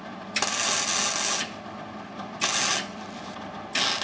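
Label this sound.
welder, grinder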